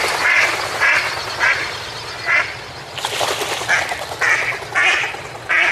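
Ducks quacking in quick runs, about two quacks a second, dying away after a couple of seconds, with a second run of quacks starting about three and a half seconds in.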